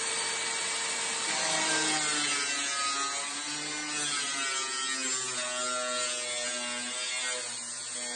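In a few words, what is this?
angle grinder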